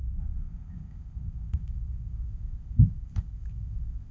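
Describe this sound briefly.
Steady low rumble on a bass boat's front deck, with a few sharp clicks and taps scattered through it.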